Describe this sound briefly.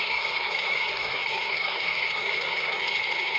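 Small electric RC motor running flat out on direct battery power with no speed control, driving a paddle wheel through a spur gear and a fuel-line belt. It makes a loud, steady high-pitched whine over a dense whirring drive noise.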